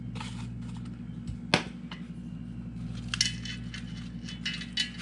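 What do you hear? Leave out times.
Soft clinks, taps and scrapes of potting work: a metal spoon scooping soil from a tin coffee can, and cardboard tubes of soil being handled on a plastic plate and poked with a pencil.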